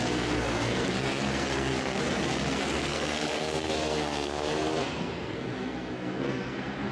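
Racing quad (ATV) engines at full throttle, several at once, on a dirt flat track. One engine's pitch wavers and climbs, then the sound drops off about four and a half seconds in as the pack passes.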